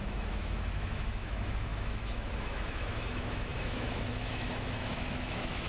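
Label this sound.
car engine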